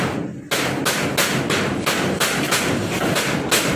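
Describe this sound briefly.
Hammering on a house under construction.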